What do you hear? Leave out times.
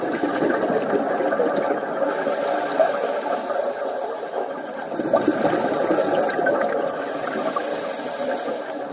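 A scuba diver's regulator breathing underwater, heard through the camera housing.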